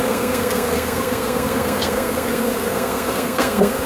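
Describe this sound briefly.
Honeybee swarm buzzing, a steady hum of many bees in flight.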